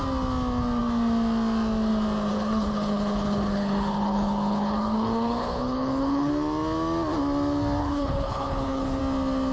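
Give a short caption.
A Honda sport motorcycle's engine under hard riding on track. It revs up and down through the gears.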